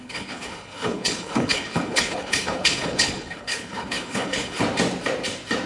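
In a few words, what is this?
hand plane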